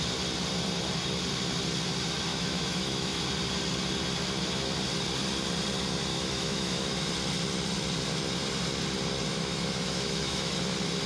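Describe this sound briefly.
Beechcraft King Air 350's twin PT6A turboprop engines running at ground idle with propellers turning.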